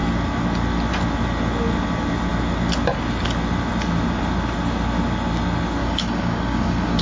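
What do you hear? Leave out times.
A steady mechanical hum runs throughout, with a few short sharp clicks and crackles from chewing and handling crusty flatbread.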